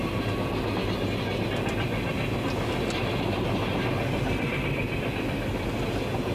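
Freight cars of a CSX train rolling past, a steady rumble of steel wheels on the rails, heard through the glass of a car window.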